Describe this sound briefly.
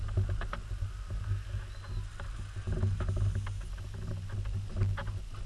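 Handling noise from a handheld camera carried through rooms: a steady low rumble with scattered light clicks and taps.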